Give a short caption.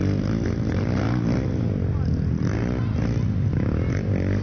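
Motorcycle engines running, their pitch rising and falling with the throttle, with faint voices underneath.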